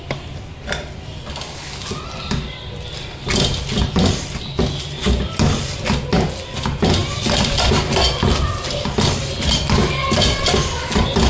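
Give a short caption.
Wire potato masher pounding hot shredded chicken and lentils in a metal pressure cooker pan.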